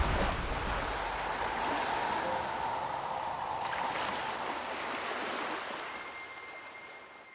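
Sea surf washing, a steady hiss of waves that slowly fades out near the end, with faint high ringing tones coming in over the last two seconds.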